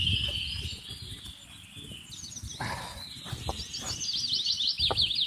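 A songbird singing: a quick run of high, repeated chirping notes that starts about halfway through and grows busier toward the end.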